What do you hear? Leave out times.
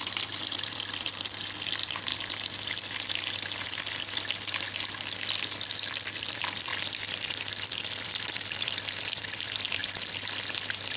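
Small vivarium waterfall: a thin stream of water falling and splashing into a shallow pool, a steady trickle.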